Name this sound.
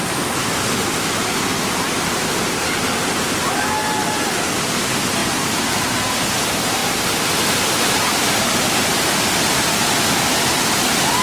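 waterfall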